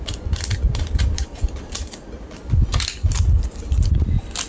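Foil Pokémon booster pack wrapper crinkling as it is cut open with scissors and handled: a run of sharp clicks and rustles, with a few dull thumps about three and four seconds in.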